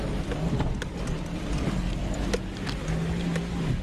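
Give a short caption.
Suzuki Grand Vitara driving over a rough forest dirt track, heard from inside the cabin: the engine drones steadily at a held speed, with frequent short knocks and rattles as the vehicle jolts over the ruts.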